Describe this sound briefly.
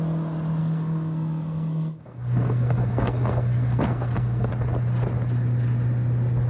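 Yamaha 150 four-stroke jet outboard (105 hp at the jet) running at speed, pushing an aluminum jet boat.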